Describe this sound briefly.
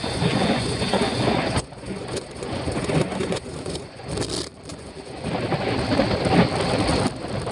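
Wind rushing over the microphone of a camera mounted on a racing bicycle at speed, swelling and falling, with several brief sudden dips.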